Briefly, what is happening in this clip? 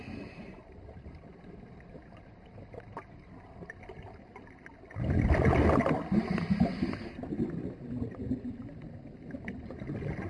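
Scuba diver breathing through a regulator underwater.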